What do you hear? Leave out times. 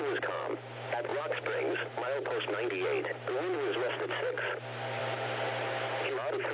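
Speech only: a NOAA Weather Radio broadcast voice reading out wind reports, received over a radio with a steady low hum underneath.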